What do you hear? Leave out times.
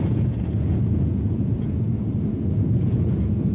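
Steady low road and engine rumble inside a moving car's cabin.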